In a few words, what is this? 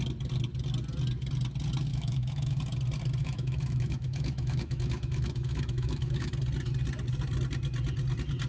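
car engine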